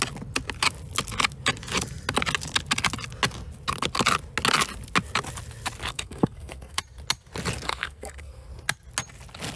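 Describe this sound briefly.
Rocky soil and stones being dug and scraped by hand.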